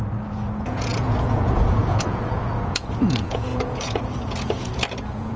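Socket wrench and metal fittings clinking as engine parts are unbolted: irregular sharp clicks over a steady low hum.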